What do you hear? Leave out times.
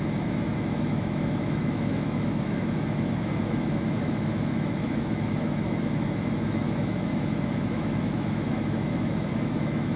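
Mercedes-Benz Conecto NGT city bus heard from inside while running: a steady drone from the OM 936G CNG engine, the cooling fan and the Voith DIWA 854.6 automatic transmission.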